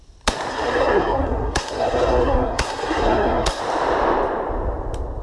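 Four shotgun shots fired about a second apart, each followed by a long rolling echo through the woods that fades out.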